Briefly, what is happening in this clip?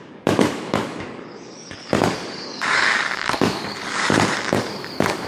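Fireworks going off: a string of sharp bangs.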